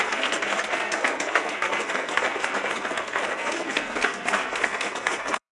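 Theatre audience applauding steadily, a dense clatter of many hands clapping, cut off abruptly about five seconds in.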